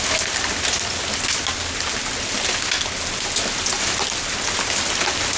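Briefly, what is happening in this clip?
Steady rain with irregular sharp ticks of a few small hailstones striking hard surfaces.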